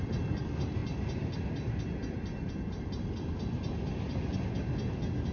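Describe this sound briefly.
Wheeling & Lake Erie freight train's open hopper cars rolling past at close range: a steady, loud rumble and rattle of steel wheels on the rails.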